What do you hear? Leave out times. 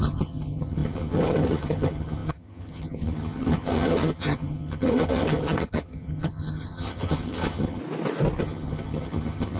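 Wooden boards and bar clamps handled on a workbench.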